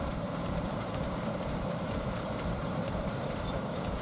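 John Deere CTS combine harvester running steadily under load while harvesting rice: an even engine and machinery noise with a low steady drone.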